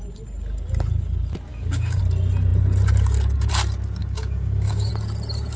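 Steady low rumble of wind buffeting the microphone, building about one and a half seconds in, with a crinkle of a plastic biscuit packet being handled about three and a half seconds in.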